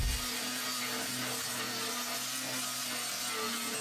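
Steady, even rasping of sanding on a white mini boat hull. A short low thump comes right at the start.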